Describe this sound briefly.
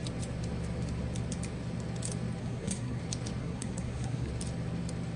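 Small rubber O-rings and parts sorted by gloved fingers: scattered faint clicks and light plastic-bag crinkling over a steady low electrical hum.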